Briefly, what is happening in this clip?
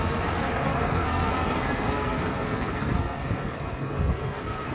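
John Deere 7430 tractor's six-cylinder diesel engine idling steadily.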